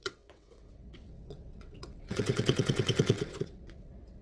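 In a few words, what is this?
sewing machine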